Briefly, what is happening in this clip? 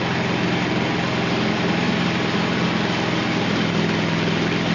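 Gasoline engine of a MechMaxx SM-26 portable band sawmill running steadily at working throttle as the band blade cuts along a log.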